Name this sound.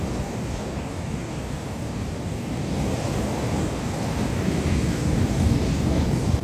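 ocean surf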